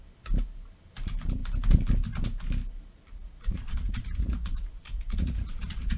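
Typing on a computer keyboard: irregular runs of key clicks with soft thumps, pausing briefly about halfway through.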